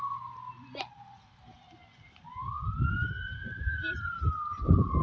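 Siren wailing, its pitch sliding slowly down, then up and down again in a cycle of a few seconds. From about two and a half seconds in, a louder low rumbling noise comes and goes beneath it.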